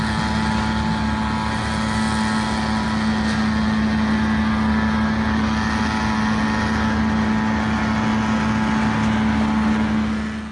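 A steady mechanical hum holding one constant low pitch over a faint hiss, fading out at the very end.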